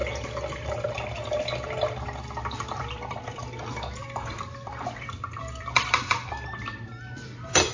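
Watery buttermilk rinse trickling through a small plastic strainer into a glass jar, with two short clusters of sharp clinks and taps about six and about seven and a half seconds in.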